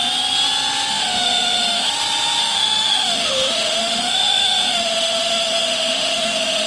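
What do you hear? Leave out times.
FPV freestyle quadcopter's motors and propellers whining, the pitch rising and falling constantly with the throttle.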